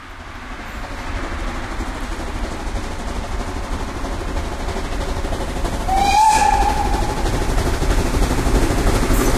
Recording with a Tascam DR-05
on June 27th, 2021 between Bad Doberan and Heiligendamm